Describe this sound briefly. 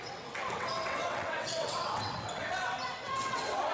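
Basketball game in a gym: a ball dribbling on the hardwood floor amid players' and spectators' shouts, echoing in the large hall.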